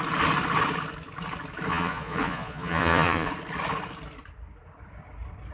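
Sewing machine stitching a seam along a shirt-front placket strip, running at speed in a fast, even chatter that swells and eases about four times, then stops about four seconds in.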